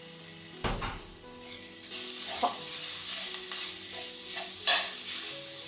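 Metal spoon stirring grated garlic and onion with ground spices in hot oil in a stainless steel pan. There is a knock against the pan about half a second in, then sizzling that grows louder, with scrapes of the spoon on the pan bottom.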